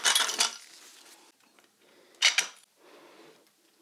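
Clatter and clinks of a paper backdrop roll being fitted onto its metal backdrop support stand: a rattling burst at the start and one short sharp clack about two and a half seconds in.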